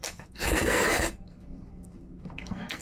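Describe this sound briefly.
A person slurping cold buckwheat noodles (naengmyeon): two long, loud sucking slurps and a shorter third.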